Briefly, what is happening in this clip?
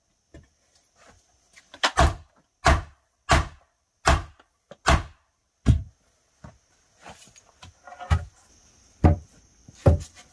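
A forked wooden stake being pounded into the earth with a wooden club.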